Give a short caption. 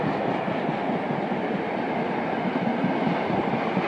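Loaded car-carrier freight wagons rolling past: a steady rumble and rattle of steel wheels on rail.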